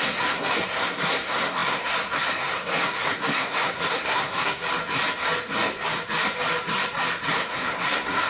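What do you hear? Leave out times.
Hand saw cross-cutting a thick wooden beam.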